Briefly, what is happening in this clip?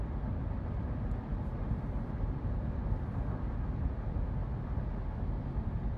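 Steady freeway traffic noise: a low, even rumble of tyres and engines from the passing cars.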